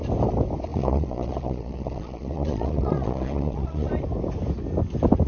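Wind buffeting the microphone on an open lake shore, a fluctuating low rumble.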